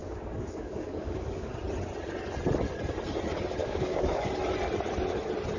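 Steady low rumble of an idling engine, with a single sharp click about two and a half seconds in.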